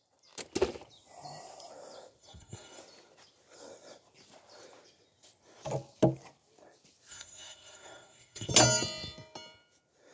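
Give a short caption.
Makita chainsaw cutting lengthwise along a log, its motor pitch wavering as the chain bites.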